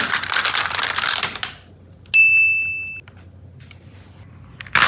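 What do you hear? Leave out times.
Hard plastic toys clattering and rustling against each other as they are rummaged through in a plastic basket, in two long stretches.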